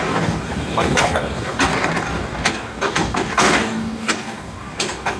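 Hydraulic excavator digging: irregular clanks and knocks from the steel bucket working in soil and rubble, over the machine's engine, whose steady low hum shows briefly near the start and again about three and a half seconds in.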